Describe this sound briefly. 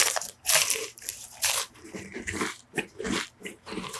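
Close-miked crunching and chewing of a crisp waffle ice cream cone and chocolate-coated ice cream.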